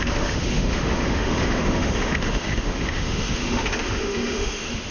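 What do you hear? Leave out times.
Steady rushing wind noise on the microphone of a camera riding along on a mountain bike, with the bike's rolling noise underneath.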